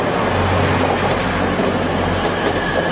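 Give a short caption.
A train running past on the rails, with repeated clicks of the wheels over rail joints and a thin steady squeal.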